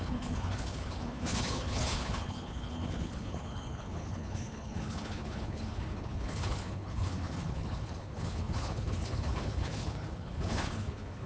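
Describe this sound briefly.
Alexander Dennis Super Pointer Dart single-deck bus driving, heard from inside at the front. Its diesel engine runs under steady road noise, and its low note shifts in pitch several times, with frequent short clicks and rattles from the bus body.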